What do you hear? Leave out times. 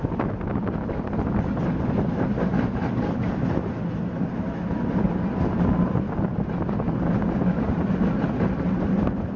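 Tram running on its rails, heard from inside the car: a steady low rumble and drone with frequent short clicks and rattles.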